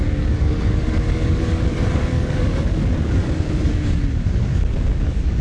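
KTM Duke 390's single-cylinder engine pulling hard in fourth gear, its note rising slowly as the bike accelerates, over heavy wind rush on the microphone. The engine note fades into the wind noise about four seconds in.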